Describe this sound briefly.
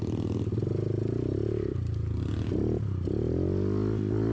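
Kawasaki KLX110R pit bike's small four-stroke single with an aftermarket full exhaust, running under throttle on a dirt trail, its pitch repeatedly rising and falling as it revs up and backs off.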